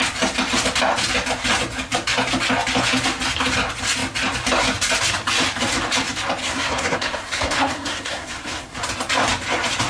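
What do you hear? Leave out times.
Shredded paper bedding rustling and crackling as a corgi puppy walks and noses through it, a dense run of small sharp crackles.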